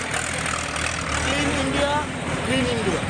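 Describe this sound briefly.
Roadside traffic: a vehicle engine running close by.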